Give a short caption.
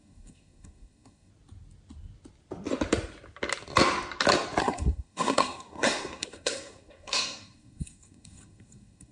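Hands working slime and soft modeling clay, giving crackly, sticky handling sounds in two bouts with a quiet spell between them.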